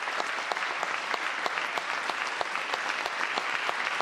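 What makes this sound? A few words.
applause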